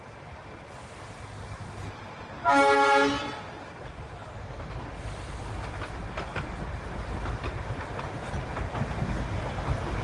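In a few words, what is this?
train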